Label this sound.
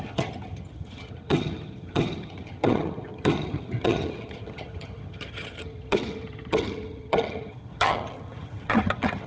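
hammer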